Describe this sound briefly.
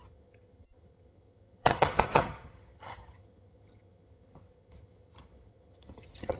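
Pampered Chef Quick Slice chopping snow peas.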